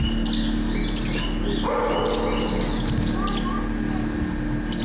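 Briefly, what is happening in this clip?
Birds calling in the background.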